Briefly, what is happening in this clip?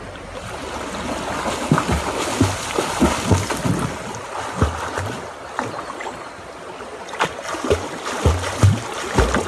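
Water splashing as people wade and dunk in a shallow stream, in three spells of clattering splashes.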